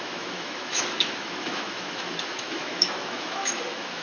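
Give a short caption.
Pen on a sheet of paper on a wooden table, making short marks: a handful of faint taps and scratches.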